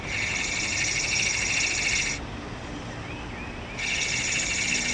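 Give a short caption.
Daiwa Crossfire LT 1000 spinning reel being cranked to retrieve a crankbait.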